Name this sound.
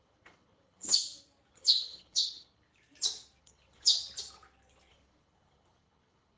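monkey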